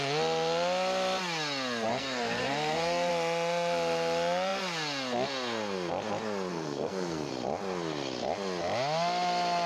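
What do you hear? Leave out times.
Two-stroke chainsaw carving wood.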